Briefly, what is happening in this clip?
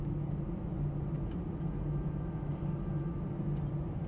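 Steady low hum and rumble of an airliner's jet engines heard from inside the passenger cabin.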